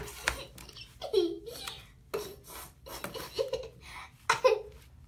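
Sticky pink slime squelching and crackling as a doll is pressed into it and pulled back out, with short bursts of a person laughing in between.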